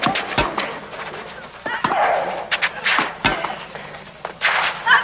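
Tennis rally on a clay court: racket strikes on the ball a second or two apart, with a player's short vocal grunts accompanying the shots.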